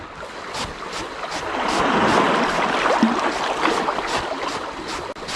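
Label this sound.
fishing reel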